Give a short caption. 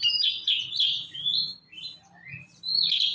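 Black-headed bulbul (cucak kuricang) singing in quick, closely packed bursts of sharp, high chirping notes.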